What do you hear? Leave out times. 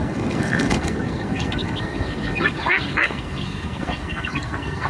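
Mallard ducklings peeping in many short, high calls over a steady trickle of water.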